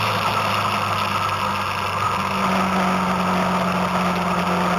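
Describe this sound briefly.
Car engine and road noise heard from inside a moving car.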